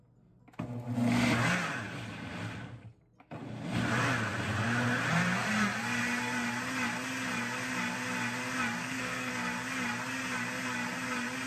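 Countertop blender mixing a liquid batch of evaporated milk, coconut milk and coconut cream. It runs for about two seconds, stops briefly, then runs again for about eight seconds. Its motor pitch rises as it comes up to speed, and it winds down near the end.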